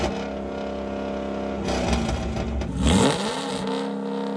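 Ford 4.6-litre V8 from a Crown Victoria, revved in park: it climbs quickly and then holds flat at about 4,000 rpm against Ford's factory neutral/park rev limiter. It drops off a little under two seconds in, is revved again about three seconds in, and holds at the same pitch.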